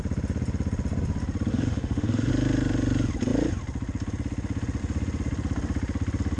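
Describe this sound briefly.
Dirt bike engine running under a helmet-mounted camera, rising and falling with the throttle along a trail, with scattered knocks and clatter.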